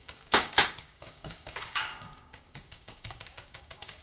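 Paintball markers firing in rapid succession: a fast, even string of pops, several a second, with two louder, closer shots about half a second in and another sharp crack about two seconds in.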